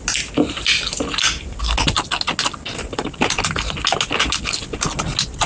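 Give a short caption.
Close-miked eating of a chicken drumstick: chewing, lip-smacking and meat being bitten off the bone make a run of sharp wet clicks and smacks.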